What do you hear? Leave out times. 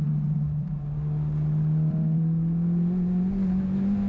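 A Honda Civic Type R FK8's turbocharged four-cylinder engine and 3-inch exhaust drone from inside the cabin as the car accelerates along the road, with tyre and road noise underneath.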